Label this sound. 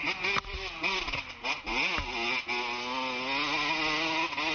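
dirt bike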